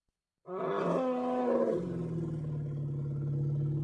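Elephant calling: a loud cry starts suddenly under a second in, then drops after about a second into a long, steady, lower-pitched roar.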